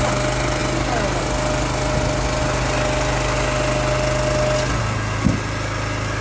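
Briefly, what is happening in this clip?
Honda GX390 petrol engine running the Krpan CV18 log splitter.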